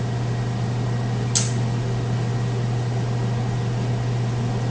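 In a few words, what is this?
hum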